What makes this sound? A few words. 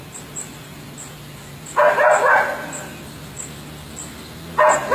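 animal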